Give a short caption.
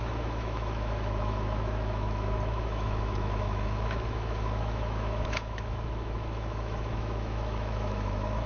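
Diesel engine of a JCB 3DX backhoe loader running steadily while its backhoe arm digs soil.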